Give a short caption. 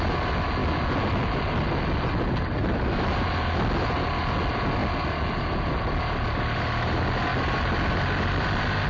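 BMW F800ST motorcycle riding at road speed, picked up by a camera mounted low on the bike: a loud, steady mix of wind and road noise over the running parallel-twin engine.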